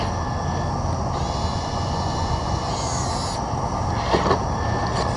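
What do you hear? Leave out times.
Traxxas TRX-4 RC crawler's small electric motor and gears whining as it crawls over rocks.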